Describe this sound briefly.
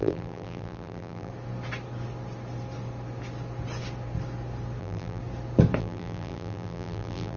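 Kitchen handling sounds: scattered knocks and clicks as a mayonnaise jar and a table knife are handled and mayonnaise is spread on a flatbread on a paper plate.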